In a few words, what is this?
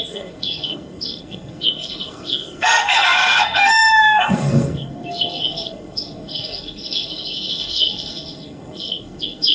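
rooster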